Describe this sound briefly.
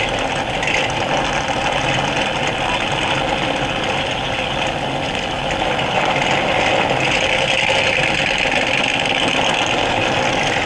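V8 stock car engines racing on the 1964 Daytona 500 track, heard from an old vinyl record with a thin sound and little bass. The engine noise swells and fades several times as cars pass.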